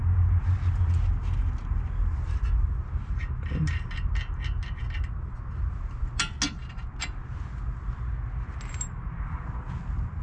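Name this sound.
brake caliper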